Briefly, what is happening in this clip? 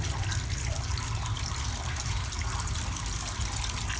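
Water running from PVC pipes into an eel tank, over a steady low hum.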